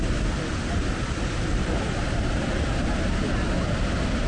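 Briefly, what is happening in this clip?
Loud, steady rush of the Iguazu Falls close up, heaviest in a deep low rumble.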